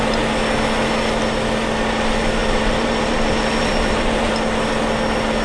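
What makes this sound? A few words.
truck engine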